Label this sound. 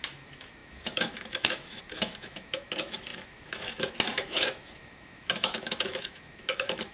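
floppy drive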